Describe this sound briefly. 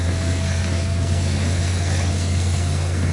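Snowmobile engine running at a steady drone while travelling over snow, with wind noise on the microphone.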